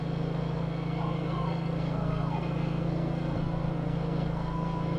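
A steady low motor hum, with a few faint distant shouts about one and two seconds in.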